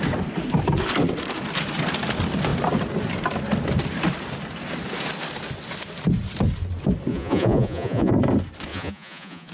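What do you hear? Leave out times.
A small boat being paddled through dry cattails and reeds: dry leaves rustling and scraping along the hull and paddle, with splashes and clunks from the paddle strokes.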